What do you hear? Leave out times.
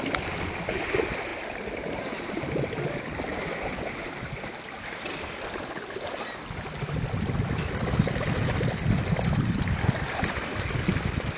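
Water rushing and gurgling along the hull of a sailboat under way.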